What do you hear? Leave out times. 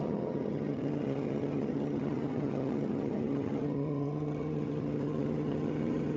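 Aprilia RSV4 RF sport bike's V4 engine pulling at freeway speed under heavy wind rush.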